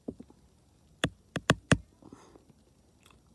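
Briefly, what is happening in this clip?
Close-miked chewing and biting of food taken off a fork.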